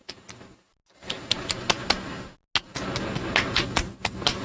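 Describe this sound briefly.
Hands patting and rubbing skincare into the face and neck close to the microphone: sharp pats and clicks over a soft rubbing hiss, in three spells.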